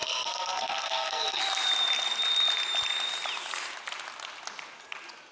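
Audience applauding, with sharp individual claps at first, dying away over about five seconds.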